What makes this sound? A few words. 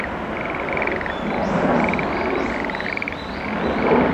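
frogs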